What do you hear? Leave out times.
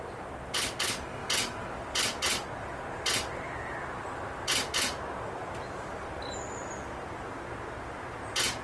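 Camera shutters firing: about twenty sharp clicks, irregularly spaced, many in quick pairs, over a steady low background hiss with a few faint high bird chirps.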